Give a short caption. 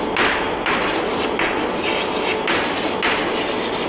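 Chalk writing on a blackboard: faint scratching strokes with about eight sharp, irregularly spaced taps as the chalk strikes the board.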